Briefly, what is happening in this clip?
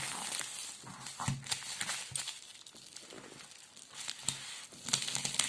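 A plastic postal mailer being torn and pulled open by hand, its plastic crinkling and rustling throughout.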